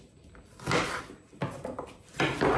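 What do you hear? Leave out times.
Chef's knife cutting shallots coarsely on a wooden cutting board.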